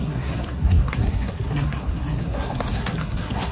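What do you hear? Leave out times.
Water from a garden hose trickling and pouring into a plastic kiddie pool, with small splashes as a dog noses at the water, over a steady low hum.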